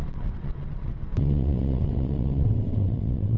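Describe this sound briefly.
VW Polo engine heard from inside the cabin during a hard track lap, its revs holding and shifting through the gears.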